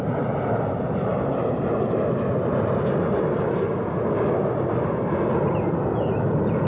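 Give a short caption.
A steady, low rumbling ambience that slowly grows louder.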